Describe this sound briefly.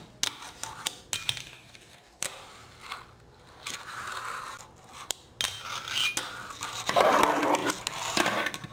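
A fingerboard ridden with the fingertips: repeated sharp clicks and clacks of the small board popping and landing, with rolling and longer scraping stretches as it slides and grinds along an obstacle edge.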